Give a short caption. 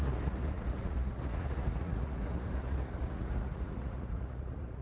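Motorcycle on the move: wind buffeting the microphone over the engine and road noise.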